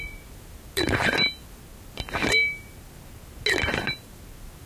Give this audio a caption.
A metal screw cap lid being taken off and put back onto a glass bottle.